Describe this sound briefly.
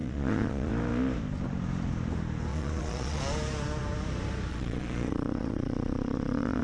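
Enduro dirt bike engine revving hard as it is ridden, its pitch climbing and dropping again and again with throttle and gear changes, close to the rider's helmet-mounted microphone.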